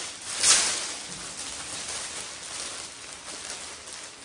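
Clear plastic packaging crinkling and rustling as it is handled and pulled open around artificial flower garlands, with a louder crackle just under a second in.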